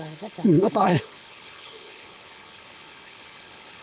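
A person's voice for about the first second, then a steady faint outdoor hiss.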